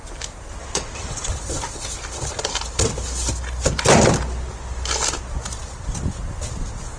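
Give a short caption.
Empty cardboard boxes being handled and pushed into a car's boot: irregular knocks, thuds and scraping of cardboard.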